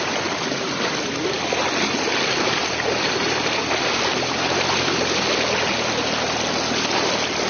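Floodwater flowing across a road, a steady loud rush of moving water.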